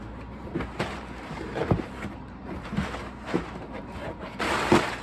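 A cardboard shipping box being opened by hand: scattered knocks and scrapes of the cardboard, then a louder rustle of plastic air-pillow packing being handled near the end.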